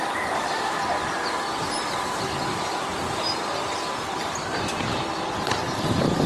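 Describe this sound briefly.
Steady outdoor city background noise, a low even hiss with faint distant tones.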